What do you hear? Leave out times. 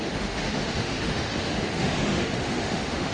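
Muddy flash-flood torrent rushing through a street, a loud steady rush of water.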